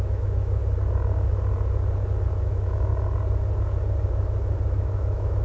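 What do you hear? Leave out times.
Airliner jet engines.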